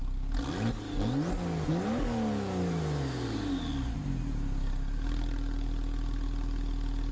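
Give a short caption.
Porsche 911 Carrera T's twin-turbo flat-six idling and free-revved several times while parked, each rev climbing and falling back to idle. The sports exhaust valves are closed (normal mode), so this is its quieter exhaust note.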